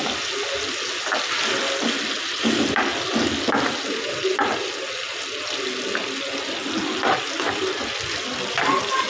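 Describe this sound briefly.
Canned tuna and tomato-onion masala frying in oil in a pan, sizzling steadily, while a plastic spatula stirs and knocks against the pan in scattered sharp clicks.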